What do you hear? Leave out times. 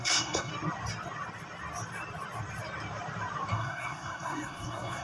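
Small tools and plastic phone parts being handled on a workbench.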